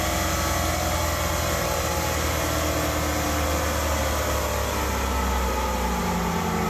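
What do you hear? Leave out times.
Jeep Wrangler TJ's 4.0-litre inline-six running hard on a chassis dyno near the top of a full-throttle pull.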